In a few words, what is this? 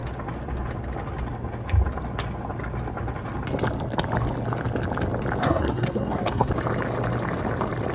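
simmering sauce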